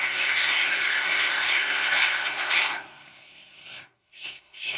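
Aerosol can of polyurethane assembly foam spraying through its straw nozzle: a steady hiss for about three seconds, then, after a short lull, two brief spurts.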